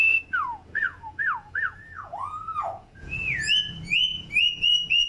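Common hill myna whistling: a short steady high note, then a string of swooping whistled slurs, then a falling whistle and a quick run of short rising notes, about three a second.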